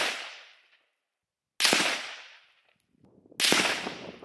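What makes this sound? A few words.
rifle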